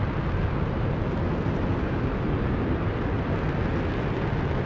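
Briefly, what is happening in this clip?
RS-25 liquid-hydrogen/liquid-oxygen rocket engine firing at full run during a static test on a test stand: a loud, steady, unbroken rush of noise that holds at the same level throughout.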